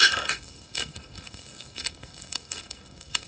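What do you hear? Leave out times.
Soft modelling clay being pulled out of a clear plastic compartment tray by hand: irregular crinkling and tearing with sharp plastic clicks.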